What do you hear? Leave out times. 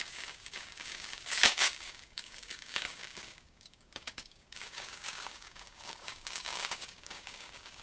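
Plastic bubble wrap crinkling and rustling as it is unwrapped from toy trains by hand, with sharp crackles throughout.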